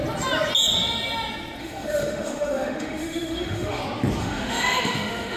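A referee's whistle blows sharply about half a second in, starting the wrestling bout. Voices shout in the echoing gym, and a thud on the mat comes about four seconds in.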